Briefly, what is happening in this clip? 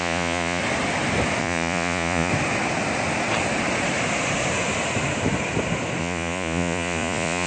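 Rushing water of a waterfall and its rapids pouring over sandstone boulders, a steady unbroken rush.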